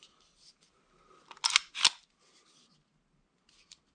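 Two sharp metallic clicks a third of a second apart, from the controls of a CZ 97B .45 ACP pistol being worked by hand, with light handling rustle and a faint click near the end.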